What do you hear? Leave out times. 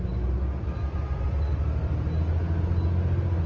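Volvo B9TL double-decker bus's nine-litre diesel engine and road noise heard from inside the passenger cabin while under way.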